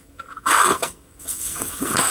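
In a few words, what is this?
rustling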